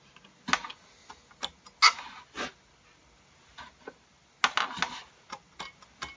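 Scattered metallic clicks and clunks, the loudest about two seconds in and a cluster near five seconds, as hands adjust a Power Fist bench-mounted chainsaw chain grinder and its clamped chain with the motor off.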